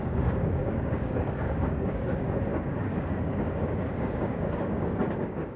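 Rhaetian Railway G4/5 steam locomotive running past close by on narrow-gauge track, its wheels clattering over the rails. The sound fades near the end as it moves away.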